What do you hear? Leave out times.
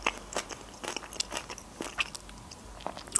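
A person chewing a mouthful of sushi roll close to the microphone.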